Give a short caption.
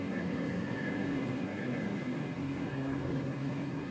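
ATV engine running steadily under way on a trail.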